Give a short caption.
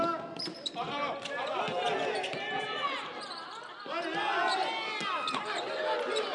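Basketball bouncing on a hardwood gym floor, with sneakers squeaking in quick, high chirps as players run and cut, over the voices of players and the crowd.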